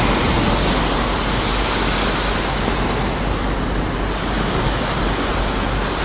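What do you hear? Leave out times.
Ocean surf washing on the beach, mixed with wind on the microphone: a steady rush of noise with no distinct events.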